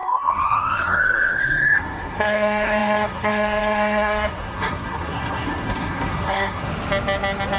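Fire truck siren winding up once, rising in pitch for about two seconds and then cutting off, followed by two long horn blasts and more horn sounds near the end.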